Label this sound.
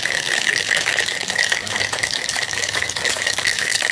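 cocktail shaker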